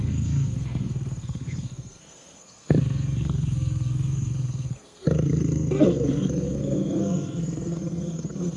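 Lions growling during mating: long low growls in three stretches, broken by two short pauses, the last stretch the loudest.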